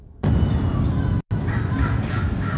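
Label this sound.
bird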